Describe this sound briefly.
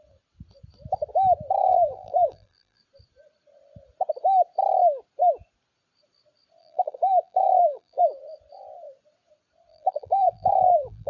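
Spotted dove cooing.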